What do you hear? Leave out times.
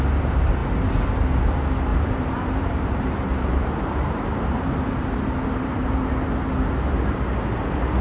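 Busy city street traffic: cars, taxis and double-decker buses running past with a steady engine rumble, and passers-by talking.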